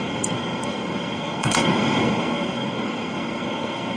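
Computer keyboard clicking while code is edited: a faint tap about half a second in, then a quick, louder pair of clicks a little after a second and a half, over a steady background hiss.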